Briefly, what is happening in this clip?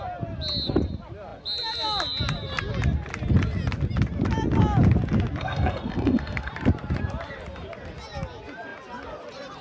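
Players shouting across an outdoor football pitch.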